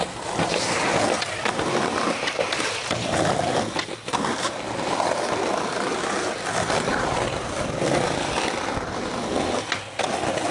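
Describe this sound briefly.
Skateboard wheels rolling on rough pavement.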